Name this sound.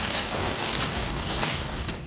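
rustling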